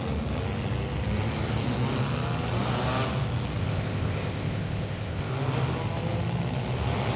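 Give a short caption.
Several demolition-derby minivan engines running together, revving up and down over a steady deep drone.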